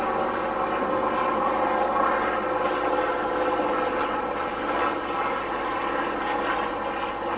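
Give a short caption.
A steam locomotive working hard at the head of a passenger train, heard at a distance as a steady, continuous sound from its exhaust and running gear, with tones that slowly fall in pitch.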